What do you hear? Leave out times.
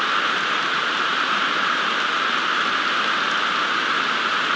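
Steady heavy rain: a continuous even hiss with faint scattered drop ticks.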